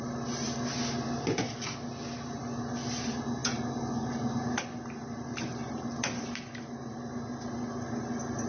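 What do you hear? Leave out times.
Cooking pots, a lid and utensils knocking and clinking at the stove: many short, light clatters over a steady low hum.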